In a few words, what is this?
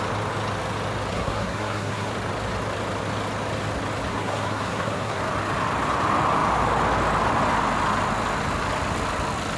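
truck engine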